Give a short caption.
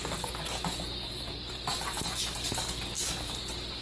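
Dogs' and puppies' paws padding about on foam floor mats, with a few scattered light knocks and clicks over a steady low hum.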